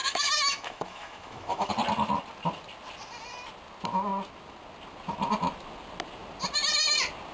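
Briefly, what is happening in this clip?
A doe goat and her newborn twin kids bleating, about ten separate calls.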